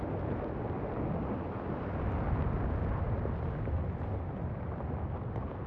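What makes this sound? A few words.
volcanic eruption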